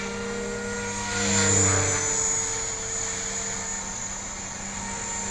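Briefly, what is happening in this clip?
Align T-Rex 500 ESP electric RC helicopter in fast forward flight.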